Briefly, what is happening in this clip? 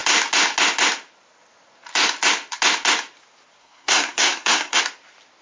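Airsoft guns being test-fired.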